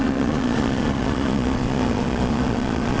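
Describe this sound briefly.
A 2006 Kawasaki ZX-10R's inline-four engine, breathing through a Two Brothers Racing M-2 VALE exhaust with the catalytic converter deleted, running at road speed over steady wind rush.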